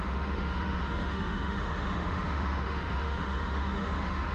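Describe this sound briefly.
Light high-wing aircraft in cruise flight: steady drone of its engine and propeller with rushing airflow, heard from outside the airframe.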